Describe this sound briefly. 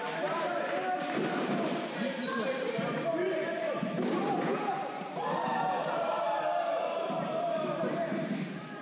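A handball bouncing on a sports-hall floor and players shouting, echoing in the large hall.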